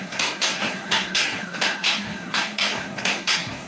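Loom mechanism with a spring-loaded brake lever running, giving metallic knocks in a steady rhythm of about three a second.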